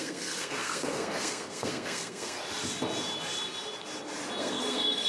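Handheld chalkboard duster wiping chalk off a chalkboard: a dry rubbing sound in repeated uneven strokes.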